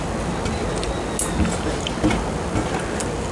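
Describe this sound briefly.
Close-up eating sounds of a person eating rice and rohu fish-head curry by hand from a steel plate: quiet squishing of the rice worked with the fingers, chewing and biting.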